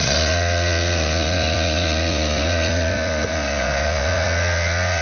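Racing go-kart engine catching abruptly and running at a steady low speed as the kart moves off, its pitch rising slightly near the end. Heard close up from the kart itself.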